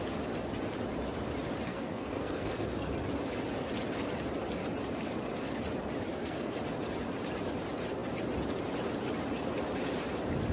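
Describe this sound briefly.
Steady rain, a dense even hiss.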